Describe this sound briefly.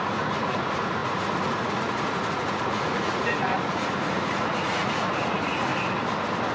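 Steady, loud mechanical running of fire apparatus pumping water to the hose lines, with a faint steady whine over it and a few faint distant voices.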